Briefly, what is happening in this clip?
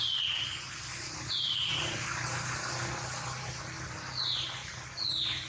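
Four short, high-pitched animal calls, each falling in pitch, spaced over a faint steady background.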